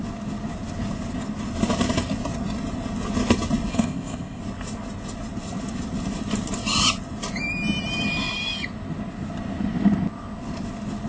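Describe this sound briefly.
Young peregrine falcons flapping their wings and scrabbling on the nest-box gravel: scattered scuffs and clicks over a steady low hum.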